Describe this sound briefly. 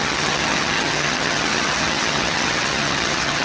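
Steady rushing of the Brooks River's flowing water.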